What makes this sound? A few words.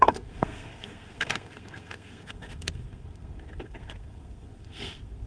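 cup and spoon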